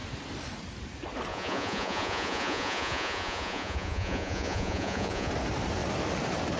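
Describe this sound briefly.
Small sea waves breaking and washing up a flat sandy beach.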